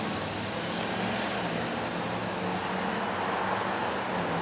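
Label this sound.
vehicle engine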